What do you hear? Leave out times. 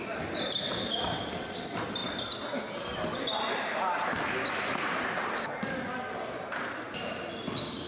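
Basketball game in a gym: the ball bouncing on the hardwood floor, sneakers squeaking in short high-pitched chirps, and a steady hubbub of players' and spectators' voices.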